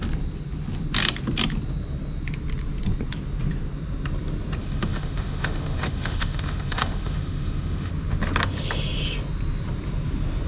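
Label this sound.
wrench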